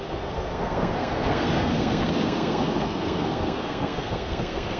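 Ocean surf washing in against the shore, with wind buffeting the microphone; the rush of water swells about a second in and stays loud.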